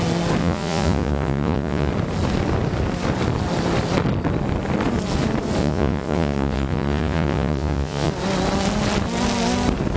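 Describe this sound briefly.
Quadcopter drone's electric motors and propellers buzzing as it lifts off and hovers, heard through its onboard camera, with strong wind buffeting the microphone. The motor pitch shifts up and down as the drone holds position in the gusts.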